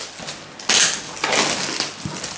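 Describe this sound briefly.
Clear plastic shrink-wrap being torn and pulled off a cardboard box, crinkling and crackling in irregular bursts with a few sharper cracks.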